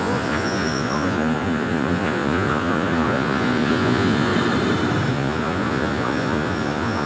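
PKP Intercity ED160 electric multiple unit, a Stadler FLIRT, rolling into the station: a steady rolling rumble and rush with a faint high whine over it.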